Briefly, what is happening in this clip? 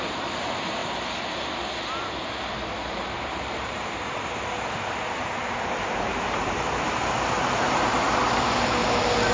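Wind buffeting the camera microphone: a loud, steady rushing noise that swells and eases slowly.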